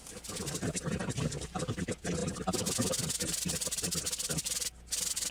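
Metal CPU heatsink base being lapped on 180-grit wet/dry sandpaper: quick back-and-forth rubbing strokes, with a brief pause about five seconds in. It is grinding down a rounded, uneven base that makes poor contact with the CPU.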